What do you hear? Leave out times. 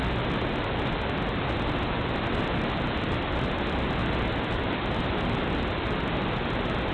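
Steady, loud static hiss from an analog FPV video link's audio channel, with no motor tone heard.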